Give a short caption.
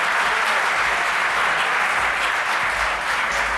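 Audience applauding.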